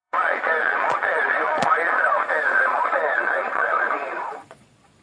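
A voice received over the Motorola CB555 CB radio and played through its speaker: thin, band-limited radio speech with a couple of faint clicks, starting just under half a second in and stopping about four and a half seconds in.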